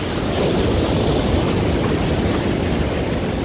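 Sea surf breaking over shoreline rocks and washing up the sand, a steady rushing, with wind rumbling on the microphone.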